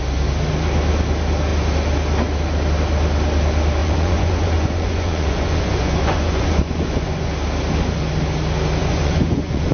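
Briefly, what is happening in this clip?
1975 Corvette's small-block V8 idling steadily in the shop.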